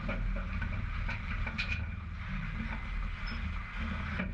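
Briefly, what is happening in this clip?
Diesel engine of a Mitsubishi Fuso Super Great tractor unit running steadily as the truck and trailer move slowly, heard from low on the trailer's side, with scattered short clicks and knocks.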